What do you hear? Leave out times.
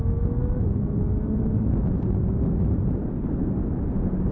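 Suzuki Hayabusa's inline-four engine pulling through the gears while riding, its pitch climbing and dropping back at each upshift, about half a dozen times, under a steady rush of wind noise.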